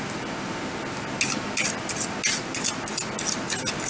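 A deck of tarot cards being shuffled by hand: a quick irregular run of crisp card snaps, starting about one and a half seconds in.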